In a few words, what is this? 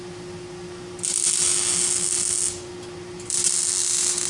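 welder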